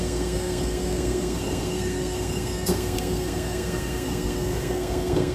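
Hankyu commuter train's double sliding doors closing, meeting with a thud near the end, over a steady hum. A sharp click comes about two and a half seconds in.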